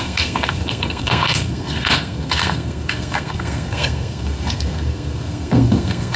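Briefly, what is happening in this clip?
Plastic two-litre soda bottle being handled and its cap screwed back on: a quick run of sharp plastic clicks and crackles. Quieter after.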